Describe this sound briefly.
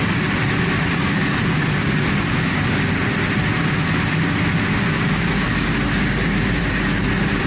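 Flexographic printing press running: a steady mechanical hum and whir with several held tones over an even hiss.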